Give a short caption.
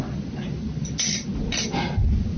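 Sharp metal clicks and dull knocks from an adjustable wrench working on a brass pipe fitting as it is fitted and tightened.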